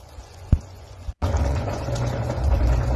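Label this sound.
simmering food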